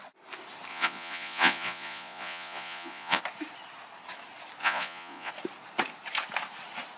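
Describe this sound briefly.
Footsteps and light shuffling on a concrete porch, with scattered small clicks and knocks.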